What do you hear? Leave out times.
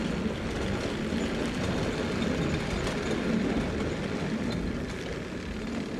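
Car of the Lynton and Lynmouth Cliff Railway, a water-balanced funicular, running along its steep track.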